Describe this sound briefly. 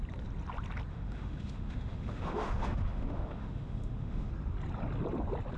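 Kayak paddle strokes dipping and splashing as the kayak is paddled along.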